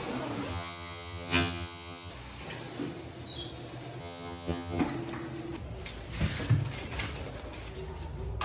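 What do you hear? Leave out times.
Clanks and knocks of a motorcycle wheel being handled and set onto a tire-changing machine.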